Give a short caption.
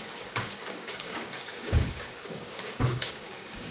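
Eating at a table in a small room: scattered light clicks of dishes and cutlery.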